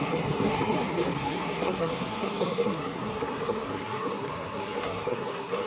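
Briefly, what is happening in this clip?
Pesa-built electric multiple unit of Koleje Wielkopolskie pulling away down the line, its running noise and a steady whine fading steadily as the train recedes.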